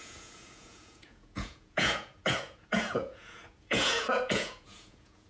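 A man coughing in two fits of three or four sharp coughs each, the first about two seconds in and the second about four seconds in.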